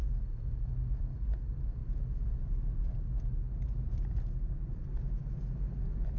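Car driving at low speed, heard from inside the cabin: a steady low rumble of engine and road noise.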